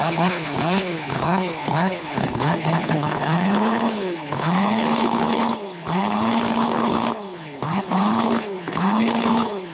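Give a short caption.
Two-stroke STIHL chainsaw running after a restart without fast idle, the throttle blipped up and down repeatedly.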